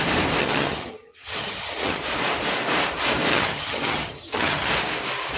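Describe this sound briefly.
Stiff stick broom scrubbing a wet, soapy metal door in rapid back-and-forth strokes, with two short pauses between bouts.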